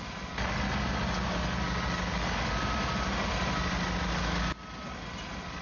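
Steady engine-like mechanical noise with a strong low hum. It comes in abruptly about half a second in and drops off sharply near the end.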